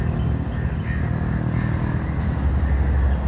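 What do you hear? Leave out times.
Crows cawing a few times over a steady low rumble.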